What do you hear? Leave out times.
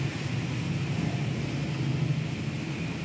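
Steady low engine drone, unchanging throughout.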